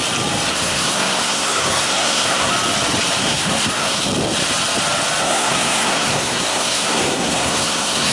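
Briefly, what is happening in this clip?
GreenTec RC 162 rotary hedge cutter running on a boom arm, its belt-driven blade rotors whirring and chopping through hedge branches over the carrier vehicle's engine.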